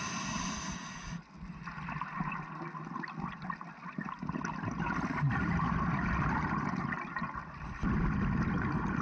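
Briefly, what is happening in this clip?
Scuba diver breathing through a regulator underwater.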